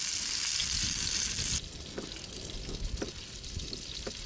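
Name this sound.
frying pan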